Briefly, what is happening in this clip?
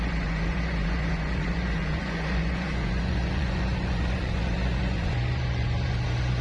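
Boat engine running steadily as the boat cruises along, with water and wind wash over it; the engine's hum shifts in pitch a few times.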